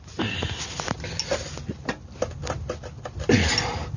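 Wrench tightening the drive shaft's flange nuts at the rear differential: a run of irregular metal clicks and taps.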